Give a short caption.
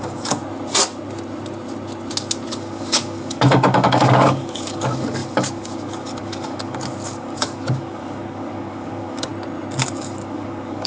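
Painter's tape being pulled off the roll.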